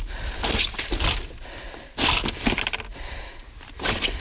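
Handling noise: irregular rustles and knocks as a collapsible metal landing-net handle is worked by hand, over a steady low wind rumble on the microphone.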